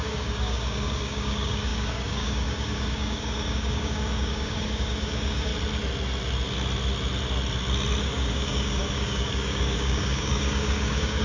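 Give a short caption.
Kubota M6040SU tractor's diesel engine running steadily as the tractor works a front blade through a flooded field.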